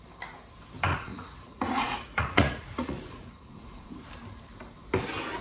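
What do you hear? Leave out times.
Scattered knocks and clinks of a small glass bowl and kitchen utensils against a wooden cutting board as sliced red onion is handled and put into the bowl, about seven separate strikes.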